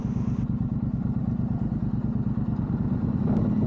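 Triumph parallel-twin motorcycle engine running with a steady, fast beat, getting a little louder near the end.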